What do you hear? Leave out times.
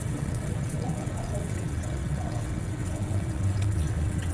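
Battery-powered turtle bath-fountain toy running in a basin of water: its small pump motor hums steadily while the jet it sprays up splashes and drips back into the water.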